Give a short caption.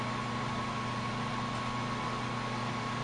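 Glass rods clinking against each other as they are picked through and handled.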